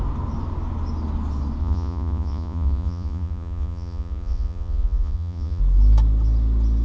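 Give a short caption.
Audi S3 Sportback's turbocharged four-cylinder engine heard from inside the cabin, pulling through town.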